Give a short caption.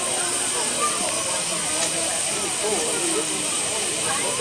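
Steady hiss of steam from a miniature live-steam locomotive standing with a full train, with crowd chatter underneath.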